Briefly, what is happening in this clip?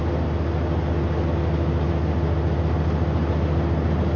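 Loud rushing noise of a warship's churning wake over its engines.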